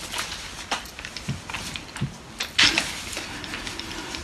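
Handling noise of a wooden cross-stitch scroll frame being unrolled: soft rustling of linen fabric and light scattered clicks, with one sharp clack a little under three seconds in.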